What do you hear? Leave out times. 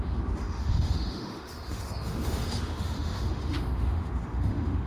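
Birds chirping on and off over a constant low rumbling noise, with a few faint knocks from a football being kicked on grass.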